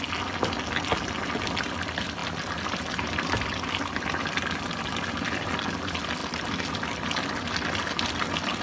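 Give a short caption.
Coconut-milk sauce boiling steadily in a wok, a constant bubbling with fine crackles, as it is reduced to thicken.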